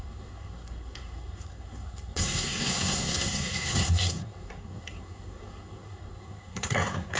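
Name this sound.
sink drain strainer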